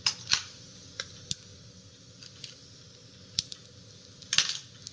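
Sharp metallic clicks and clinks from an Osburn wood stove's glass door and handle being worked, with a louder cluster about four and a half seconds in as the door is swung shut. A low steady background runs underneath.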